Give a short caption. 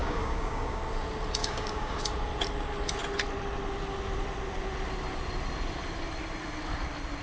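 A vehicle on the move.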